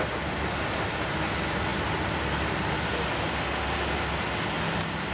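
Steady drone of boat engines under the rush of bow wash as a naval patrol boat runs close alongside a fishing trawler at speed.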